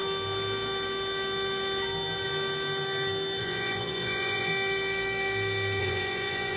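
CNC router spindle running with a steady high-pitched whine and a stack of even overtones while it cuts the wood.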